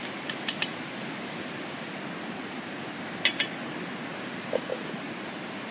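A few light clinks and taps of dishes and utensils, the sharpest pair about three seconds in, over a steady rushing background noise.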